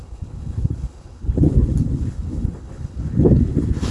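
A man drinking beer from a glass in gulps, with louder swallows about one and a half seconds in and again about three and a half seconds in.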